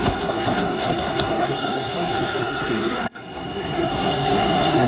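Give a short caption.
Hydraulic forging press running with a steady motor-and-pump whine while it squeezes and fullers a red-hot steel hatchet head, with scattered small ticks and cracks from the hot metal and dies.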